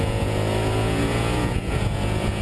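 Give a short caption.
Motorcycle engine heard from the rider's seat, its revs rising and falling repeatedly with a few brief drops in pitch, over a steady rush of wind.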